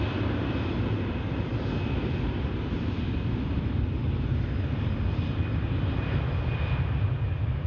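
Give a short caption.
Airbus A320's jet engines spooling up for takeoff.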